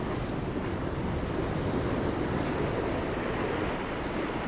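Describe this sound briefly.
Heavy sea surf breaking and washing continuously over volcanic shore rocks, with wind buffeting the microphone.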